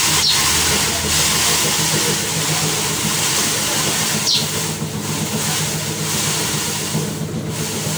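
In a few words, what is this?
machine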